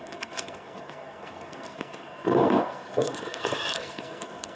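Gloved hands tearing into a braised sheep head coated in chili oil: quiet at first, then two sharp rips close together about halfway through, followed by softer tearing and rustling.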